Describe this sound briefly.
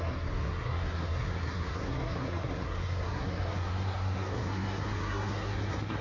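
Yamaha Super Ténéré's parallel-twin engine running through a Mivv Speed Edge aftermarket silencer, holding a steady cruise at motorway speed with a constant low drone, mixed with wind rush over the microphone.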